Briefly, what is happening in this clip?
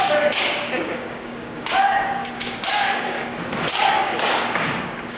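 Kendo bout: bamboo shinai cracking against each other and against armour, with repeated sharp knocks and thuds.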